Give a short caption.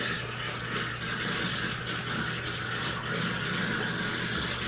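Kitchen sink garbage disposal running with the tap on, its motor humming steadily under a grinding noise as it grinds down duck feathers rinsed off the breasts.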